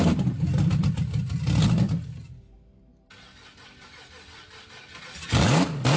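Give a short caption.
2012 Infiniti G37's swapped-in VQ37VHR V6, running with no exhaust fitted, is cranked by its starter on a test start.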